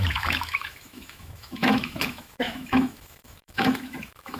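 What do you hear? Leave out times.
Water sloshing and splashing around a small wooden river boat, in irregular swells.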